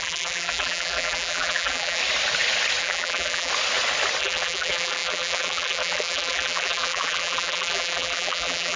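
Whole fish deep-frying in a pot of hot oil: a steady sizzle with fine crackling throughout.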